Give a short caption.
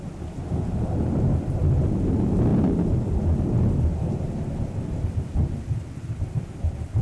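A long rolling peal of thunder.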